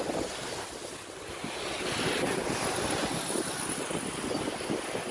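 Wind buffeting the microphone in gusts over the wash of sea waves breaking against the rocks.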